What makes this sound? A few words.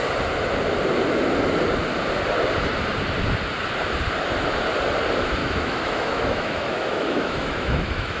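ocean waves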